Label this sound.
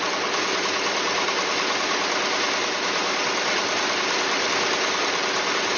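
embroidery machine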